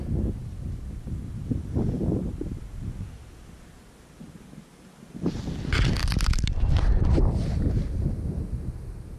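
Wind buffeting the microphone on open lake ice, with a loud burst of rustling and scraping from clothing or gear handling for a second or two from about five and a half seconds in.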